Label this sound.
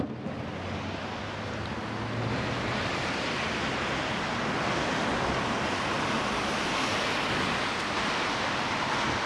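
car bonnet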